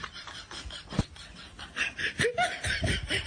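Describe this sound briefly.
Laughter: a long, rapid run of laughs.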